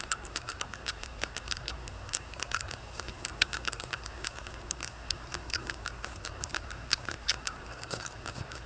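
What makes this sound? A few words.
tongue ring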